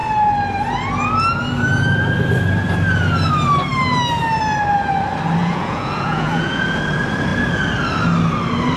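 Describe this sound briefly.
UK police car siren on a slow wail.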